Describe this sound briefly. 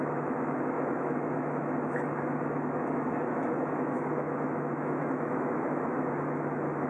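Steady cabin drone of an Airbus A320 in flight, heard from a window seat beside the engine: jet engine and airflow noise with a constant low hum.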